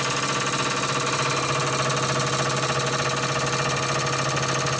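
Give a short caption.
CR926 common rail test bench running an injector test: its drive motor turning the high-pressure pump while the mounted common rail injectors fire. A loud, steady machine drone with a strong low hum and several steady whining tones, unchanging throughout.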